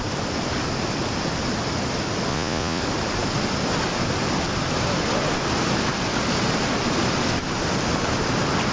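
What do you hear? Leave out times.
A fast-flowing river rushing loudly and steadily, running high and swift after a night of heavy rain.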